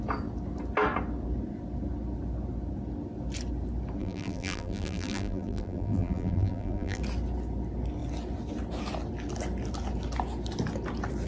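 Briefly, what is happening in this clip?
Crisp lettuce leaves crunching as they are bitten and chewed, in irregular crackles over a steady low room hum.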